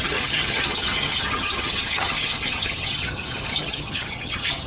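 Water being poured from a jug into a small aquarium tank, a steady trickling and splashing as the tank fills.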